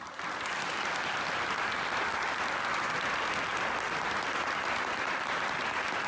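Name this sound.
crowd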